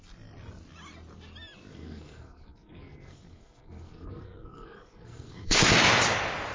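Wild hogs grunting and squealing quietly, then one loud gunshot about five and a half seconds in, its report dying away over about a second.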